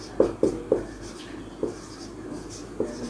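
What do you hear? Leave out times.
Marker pen writing on a whiteboard.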